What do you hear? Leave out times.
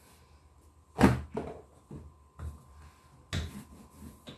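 Wooden rolling pin rolling out pizza dough on a countertop.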